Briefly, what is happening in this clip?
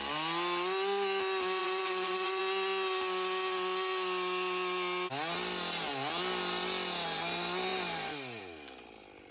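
Gas chainsaw carving into a log, its engine revving up and down over and over as the cuts are made.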